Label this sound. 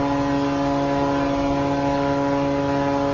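ship horn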